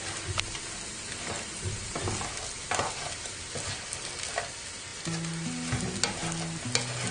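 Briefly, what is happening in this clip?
A wooden spatula stirs and scrapes fried chicken pieces in a nonstick frying pan, with frequent short knocks against the pan over a steady sizzle. The chicken is being tossed into a fry of dried red chillies, garlic and curry leaves to coat it.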